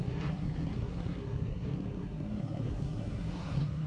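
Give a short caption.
CFMoto NK400 motorcycle's parallel-twin engine pulling through the gears as it is ridden.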